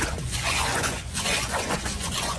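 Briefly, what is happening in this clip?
A small hand rake splashing and scraping through muddy drain water and debris in quick irregular strokes.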